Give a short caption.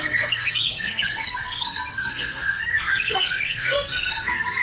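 Many caged white-rumped shamas (murai batu) singing at once, a dense, unbroken tangle of overlapping whistles, rising and falling notes and sharp chirps.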